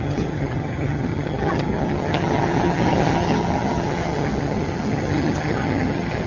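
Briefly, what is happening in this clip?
Steady low rumble of town ambience at night, with faint voices of people now and then.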